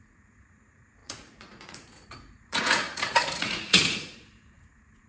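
Hevesh5 plastic dominoes toppling in a chain reaction across two domino bridges on a hard floor: a few scattered clicks, then a dense rapid clatter for about a second and a half, ending in the loudest clack as the last pieces fall.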